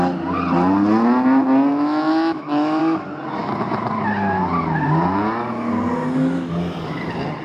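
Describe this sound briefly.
Car-cross buggy engines revving high and dropping back again and again as the buggies are driven hard through turns, with tyres skidding on wet tarmac.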